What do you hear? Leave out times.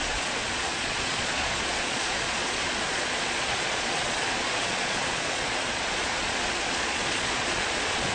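Heavy rain pouring down as a steady hiss.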